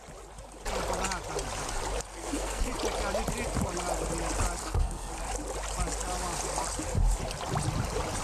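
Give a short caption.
Lake water and broken ice slush splashing, with ice chunks clinking and knocking, as people in a hole in lake ice struggle to climb out onto the edge.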